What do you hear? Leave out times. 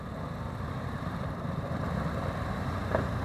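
A convoy of motorcycles, many of them cruisers, riding past with their engines running steadily.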